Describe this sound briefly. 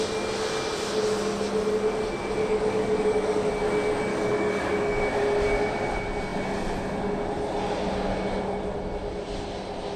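Jet airliner engines running.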